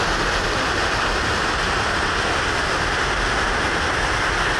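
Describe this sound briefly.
Lower Düden waterfall pouring off a sea cliff into the Mediterranean: a steady, even rush of falling water.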